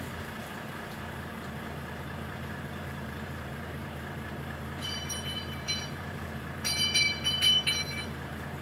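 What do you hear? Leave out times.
HGV lorry's diesel engine idling steadily, heard from the cab.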